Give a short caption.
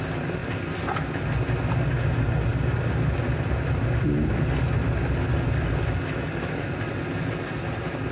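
A steady low hum runs throughout, with a few faint paper rustles as book pages are turned.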